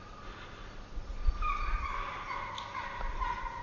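Deer hounds baying, starting a little under one and a half seconds in as a run of long, drawn-out bawls that step down in pitch. A low rumble on the microphone runs underneath.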